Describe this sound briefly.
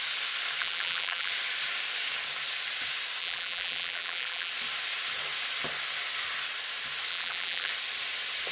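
Sliced beef hitting hot oil in a wok.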